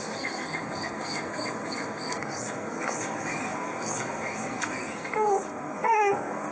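Many short, high bird chirps, several a second, for about five seconds, then a calico cat meows twice briefly at the birds, the second meow the loudest.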